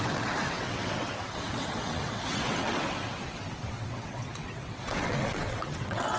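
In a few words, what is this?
waves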